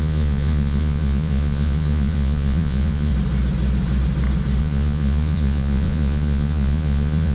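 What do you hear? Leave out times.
Single-engine floatplane's propeller engine running steadily while it taxis on the water, heard from inside the cockpit.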